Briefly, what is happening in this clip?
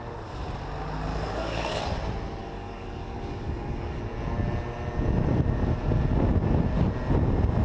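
Yamaha scooter engine running with a wavering pitch at low speed in traffic.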